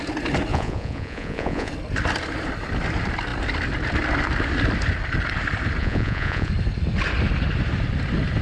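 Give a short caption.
Mountain bike riding down a dirt trail: knobby tyres rolling over rough ground, with the bike rattling and clattering over bumps.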